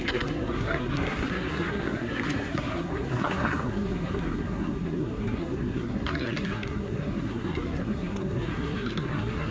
Soft waves on the beach at night at Chez Nono. High tide. In the distance the sound of the waves of the open pacific breaking on the outer reef. in the beginning and in the middle of the recording the grating calls of Brown Noddys can be heard, a species of tern.Recorded with a Sound Devices 702 field recorder and a modified Crown - SASS setup incorporating two Sennheiser mkh 20 microphones. Dummy head microphone facing seaward.